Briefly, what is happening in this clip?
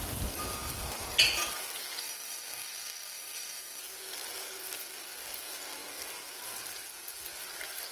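Lemongrass, garlic, chilies and kaffir lime leaves sizzling in oil in a small clay pot, stirred with a metal ladle.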